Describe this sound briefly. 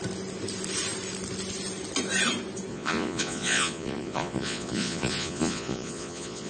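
A flat metal spatula scraping and tapping on an iron tawa in scattered sharp strokes as a chapathi is pressed and turned, over a faint sizzle of the bread cooking.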